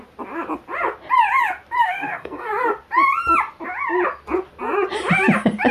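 Very young puppies whimpering: a quick string of short, high whines that rise and fall in pitch, growing louder near the end.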